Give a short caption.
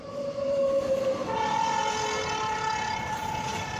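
WAG-9 electric locomotive's horn sounding one long held blast as it passes with a freight train: first a lower note.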